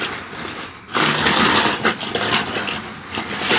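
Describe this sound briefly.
Crumpled brown kraft packing paper crinkling and rustling as it is pulled away by hand from a wrapped item.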